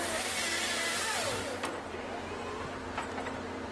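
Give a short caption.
Volvo EC210 excavator's diesel engine running steadily while its LogMax 7000XT harvester head works a eucalyptus log.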